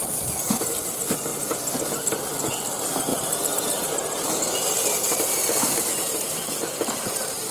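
Axial SCX10 1/10-scale RC crawler driving along a dirt trail, its electric motor and drivetrain whirring, with scattered knocks and clicks as it rolls over the ground.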